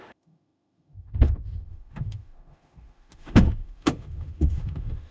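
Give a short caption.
Several sharp knocks and thumps.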